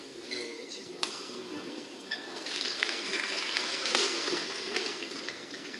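Badminton rally in a hall: sharp racket strikes on the shuttlecock and short squeaks of shoes on the court mat. Crowd noise swells in the middle.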